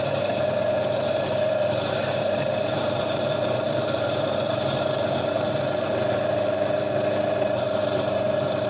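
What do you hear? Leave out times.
Gryphon diamond bandsaw running at a steady pitch while its blade cuts through the stony skeleton of a Lobophyllia coral.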